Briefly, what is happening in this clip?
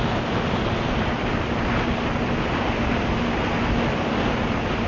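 Drone in flight, heard from its own camera: a steady hum of motors and propellers holding one pitch, under a constant rush of wind noise.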